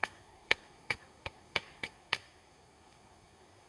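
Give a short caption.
Back of a hatchet tapping the spine of a knife to drive the blade through wood while shaping a wooden splitting wedge.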